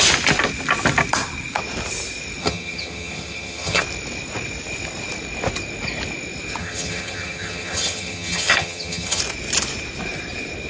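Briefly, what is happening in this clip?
A large knife chopping into a wooden branch.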